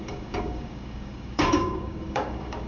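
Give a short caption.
Metal slotted spoon clinking against a glass bowl as fried plantain chips are tipped in: a few scattered sharp clinks.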